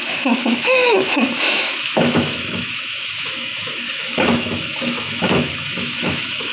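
Rice and red beans frying in a pan, sizzling steadily while a plastic spoon stirs and scrapes through them in a few separate strokes: the rice being mixed into the fried beans. A brief murmur of voice comes about a second in.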